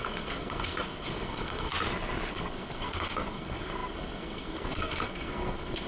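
Computer keyboard being typed on in short, irregular runs of a few keystrokes, with one sharper single click about one and a half seconds in.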